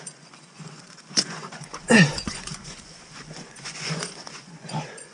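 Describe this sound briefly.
A climber breathing hard with exertion while jamming into a granite crack.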